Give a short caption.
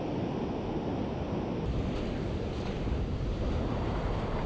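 Wind buffeting the microphone over the steady wash of surf breaking along a rock ledge. Later, water swishes and splashes as people wade through the shallows.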